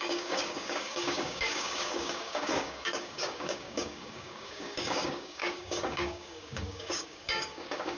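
A spatula stirring and scraping masala around a kadhai, with irregular scrapes and knocks against the pan over a steady sizzle. The sizzle is ground onion, ginger-garlic paste and tomato puree frying in oil.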